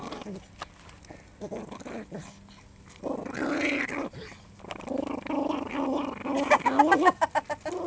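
Miniature pinscher growling as she guards a raw bone she is gnawing. Faint gnawing sounds come first, then a low continuous growl starts about three seconds in and breaks into a quick run of loud snarls near the end.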